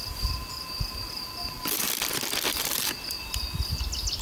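Crickets trilling steadily in a high continuous tone. About two seconds in, a brief crinkling rustle lasts about a second. Near the end, a bird starts singing in quick, falling chirps.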